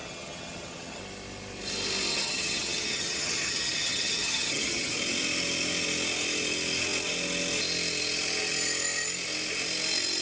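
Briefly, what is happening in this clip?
Bench grinder with a wire brush wheel running.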